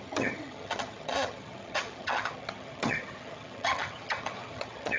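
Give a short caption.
Small hands tapping and slapping a laptop keyboard, giving scattered sharp clicks.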